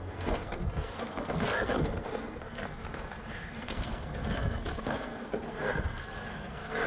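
Specialized Rockhopper mountain bike ridden over a dirt trail: tyre noise on the ground with frequent clicks, knocks and rattles from the bike as it goes over bumps.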